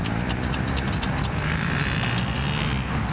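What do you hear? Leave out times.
Steady drone of other ATV engines running in the background.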